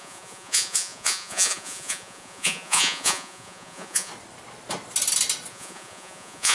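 Steel hand tools clinking against the front brake caliper bracket as a socket and bar are set on its bolts: irregular sharp metallic clicks and taps, a quick rattle in the middle and one louder clank near the end.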